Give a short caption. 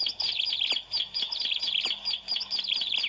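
Ciblek alang-alang (a prinia) singing an unbroken stream of fast, high chirps.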